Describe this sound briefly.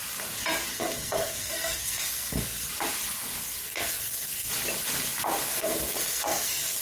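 Chopped yam flower being tipped into a pan of hot masala and stirred with a wooden spatula: a faint steady sizzle under scattered scrapes and knocks against the pan.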